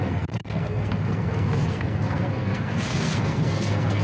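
Passenger ferry's engine running with a steady low drone, under a wash of wind and deck noise.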